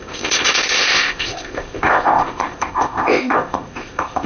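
Small tools and a circuit board being handled on a wooden desk, clattering and clicking: a quick dense rattle about half a second in, then scattered clicks and knocks.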